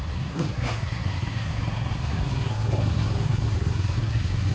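Steady low rumble of an engine running, with a few short clicks over it near the start and again about three seconds in.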